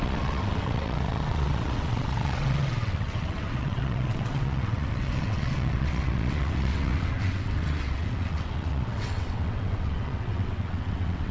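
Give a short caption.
Steady street traffic noise.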